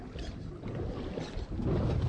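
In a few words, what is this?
wind and waves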